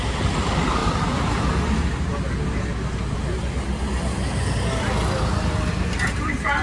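Tour trolley's engine idling with a steady low rumble while a truck drives past, its noise swelling about half a second in and fading by the middle. Faint voices come in near the end.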